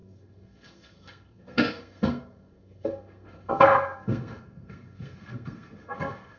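Wooden boards and lumber knocking and clattering as they are handled and set down. There are a few separate sharp knocks, the loudest clatter comes just past the middle, and a faint steady hum lies underneath.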